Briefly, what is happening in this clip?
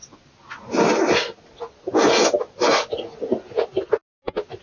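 A person chewing a big mouthful of anchovy egg fried rice close to the microphone. First come a few loud, breathy mouth noises.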